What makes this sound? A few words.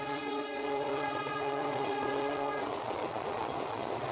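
train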